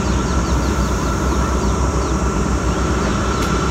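Low, steady rumble of a distant diesel freight train climbing along the hillside, with a quick run of short, falling high chirps from a bird over it that stops shortly before the end.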